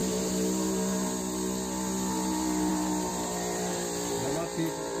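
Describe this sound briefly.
Two-stroke chainsaw running at high, steady revs.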